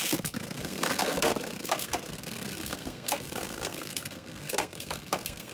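Two Beyblade spinning tops launched into a plastic stadium, landing with a sudden clatter, then spinning and rattling across the bowl floor with repeated sharp clacks as they collide.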